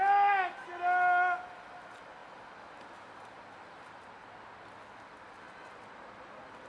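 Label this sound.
shouting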